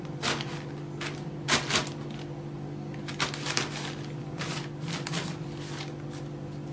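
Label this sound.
plastic bag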